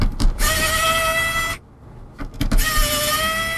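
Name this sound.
electric screwdriver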